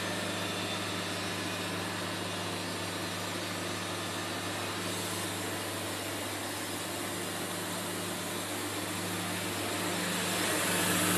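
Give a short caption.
Wood-Mizer LT70 band sawmill running, its engine holding a steady note while the band blade cuts through an oak cant.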